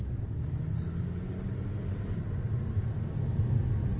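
A car's engine and tyre noise heard from inside the cabin while driving: a steady low rumble.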